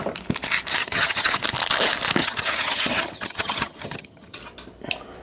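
Foil trading-card pack wrapper crinkling and being torn open, a dense crackly rustle for about four seconds that then dies down to a few light ticks.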